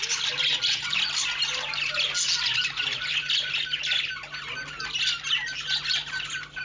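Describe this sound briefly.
Cockatiels chirping and squawking in a rapid, nearly unbroken stream of short high calls.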